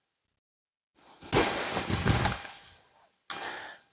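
Silence, then a single sharp knock about one and a half seconds in, followed by about a second of soft rustling and a faint click near the end.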